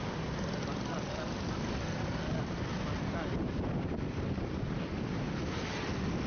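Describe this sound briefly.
Steady road-traffic noise of cars and motorcycles, heard from a moving vehicle, with a continuous low engine and road rumble.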